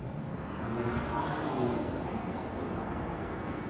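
City street traffic: a car passing close by, swelling to its loudest about two seconds in.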